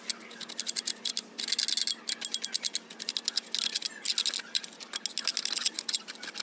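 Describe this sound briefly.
Small brush scrubbing and scraping crumbled debris out of an old subwoofer's frame, in quick, irregular scratchy strokes. A faint steady hum runs underneath.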